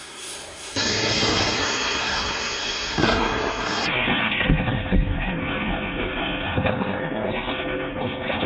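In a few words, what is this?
RC truck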